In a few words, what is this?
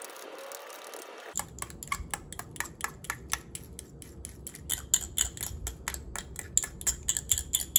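clicking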